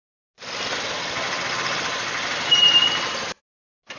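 Steady outdoor background noise that starts about half a second in and cuts off suddenly just before the end, with a brief high tone a little before three seconds.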